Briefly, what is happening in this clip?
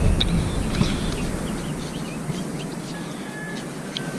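Rustling and scraping of soil and grass as a gloved hand probes a freshly dug hole with a handheld pinpointer.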